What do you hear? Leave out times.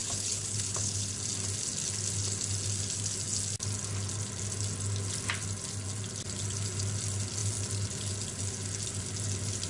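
Egg-white and cornstarch coated king crab legs frying in hot oil in a pan.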